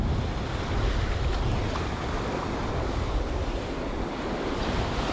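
Sea waves washing and breaking in shallow water, with wind buffeting the microphone as a steady low rumble.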